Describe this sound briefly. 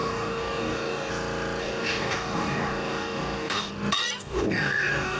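Steel breaker bar and socket being forced against a seized wheel lug nut: light clinks.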